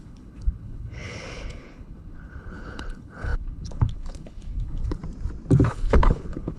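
Fishing tackle being handled in a small inflatable boat: scattered clicks and light knocks, a short hiss about a second in, a faint whine around the middle, and heavier bumps and clicks near the end.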